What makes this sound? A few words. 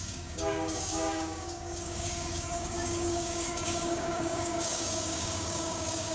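freight train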